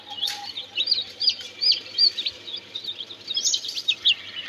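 Newly hatched chicks peeping: a busy string of short, high cheeps, several a second.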